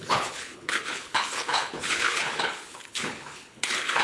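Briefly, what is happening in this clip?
Wooden spoon stirring Coco Pops coated in melted copha in a white bowl: a run of irregular scraping, rustling strokes against the bowl.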